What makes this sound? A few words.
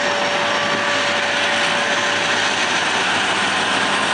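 train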